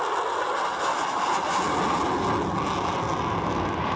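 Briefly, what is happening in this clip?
F-35A fighter's single F135 turbofan jet engine passing overhead.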